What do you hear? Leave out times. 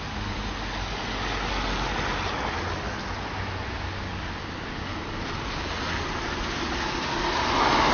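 Street traffic on a wet road: a steady low rumble with tyre hiss swelling as vehicles pass.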